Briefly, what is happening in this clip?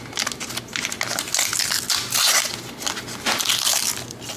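Waxed-paper wrapper of a 1990 Donruss baseball card pack being torn open.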